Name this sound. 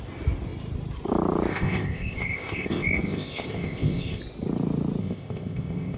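cat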